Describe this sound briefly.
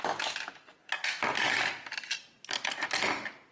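Makeup brushes being pulled from clear acrylic brush cups and organisers, clicking and rattling against the hard plastic. The clatter comes in busy bursts with short pauses between.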